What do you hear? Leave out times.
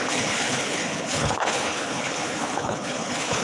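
Thin plastic bag rustling as chunks of cut beef foot are tipped out of it into a plastic basin, with a few knocks as the pieces land.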